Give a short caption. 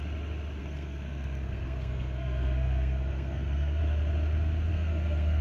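Loaded cargo truck's engine labouring up a steep climb.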